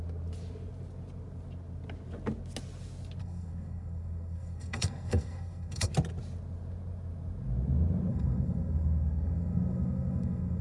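A 2014 Ford Mustang GT's V8 running inside the cabin: a steady idle, then from about two-thirds of the way in, raised a little and held near 1,500 rpm as the clutch is let out for a first-gear start. A few sharp clicks come near the middle.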